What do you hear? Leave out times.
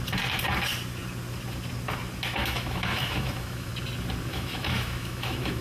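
Scattered light clicks and taps of metal and plastic parts as the cassette transport mechanism is worked back into the Technics RS-M275 deck's chassis, with a faint low hum underneath.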